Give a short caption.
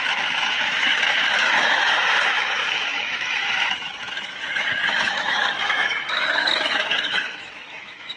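Battery-powered toy remote-control car driving in bursts on rough concrete: its small electric motor and plastic gears whir while its hard plastic wheels scrape and rattle on the ground.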